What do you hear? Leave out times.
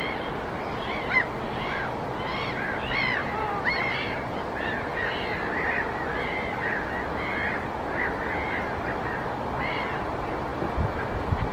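A flock of birds calling.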